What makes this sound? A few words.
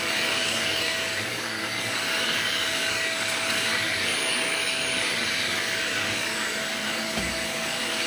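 vacuum cleaner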